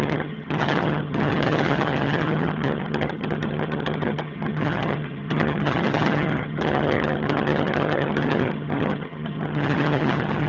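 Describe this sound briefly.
Caballer's mascletà: a dense, unbroken barrage of firecracker bangs and aerial bursts.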